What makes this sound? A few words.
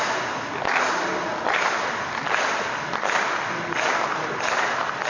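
crowd clapping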